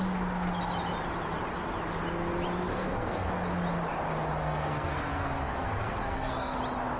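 Outdoor ambience: a steady low drone with a few held low tones that shift in pitch every couple of seconds, and faint bird chirps scattered above it.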